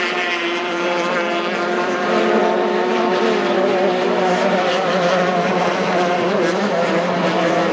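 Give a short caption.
Formula 350 racing powerboat engines running at high revs as the boats race past at speed, with spray hissing off the water. The engine pitch bends as boats pass by and as they throttle through the turns.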